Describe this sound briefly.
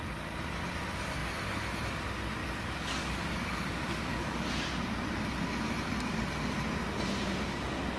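Steady low rumble of a train on the move, with a thin steady high tone and a few sharp clicks.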